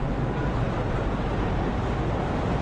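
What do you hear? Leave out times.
Boat engines running over rushing water, with wind buffeting the microphone: a steady, loud wash of noise.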